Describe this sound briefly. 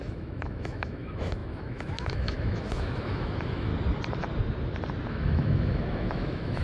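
Ocean surf breaking and washing up a sandy beach, a steady rush, with scattered sharp clicks throughout.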